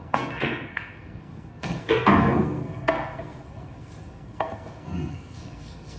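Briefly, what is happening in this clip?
A 9-ball pool shot.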